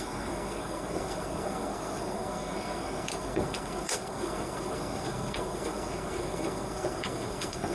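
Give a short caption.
Handling sounds from sand casting.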